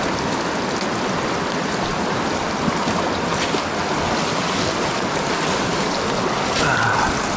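Small creek running over rocks, a steady rushing of water, with a few faint ticks and a brief louder sound about six and a half seconds in.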